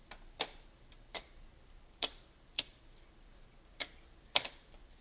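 Thick cardboard game tiles set down one at a time on a tabletop, each giving a sharp click: about seven clicks at an uneven pace, with a few fainter taps between.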